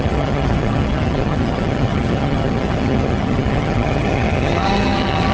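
Truck-mounted crane's diesel engine running steadily with a low rumble. Near the end a pitched whine rises and then holds for over a second.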